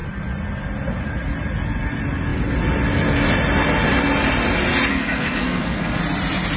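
Twin-engine widebody jet airliner at takeoff power: a loud, deep jet rumble with a faint engine hum that swells as the aircraft rolls past and lifts off, then eases slightly.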